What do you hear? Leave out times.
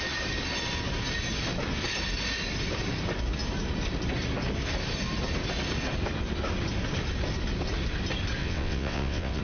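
Freight train cars, covered hoppers and boxcars, rolling past close by: a steady rumble with the clickety-clack of wheels over rail joints.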